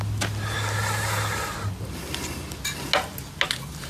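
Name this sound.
metal tools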